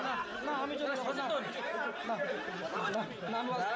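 Only speech: several men talking over one another into a microphone, without pause.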